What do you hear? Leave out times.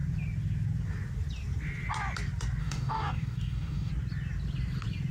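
Wild birds chirping and calling in short rising and falling notes, over a steady low rumble.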